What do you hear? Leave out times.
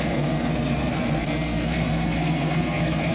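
1968 Chevrolet Camaro SS V8 idling steadily through a loud exhaust.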